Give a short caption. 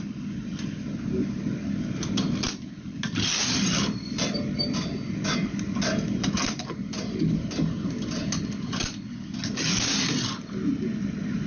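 Single-bed domestic knitting machine.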